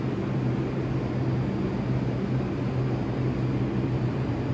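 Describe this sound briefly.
R62 subway train standing at the platform with its doors open, giving off a steady low hum made of several steady tones.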